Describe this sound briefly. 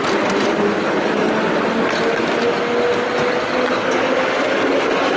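Narrow-gauge electric tram running along the track.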